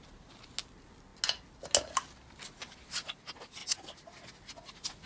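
Scattered light clicks and taps of small metal engine parts being handled, about one every second or so.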